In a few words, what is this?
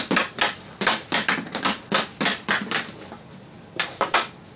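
hockey puck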